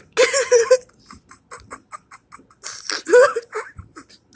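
A high-pitched voice making short, wordless vocal sounds in three bursts, with quick clicks in between.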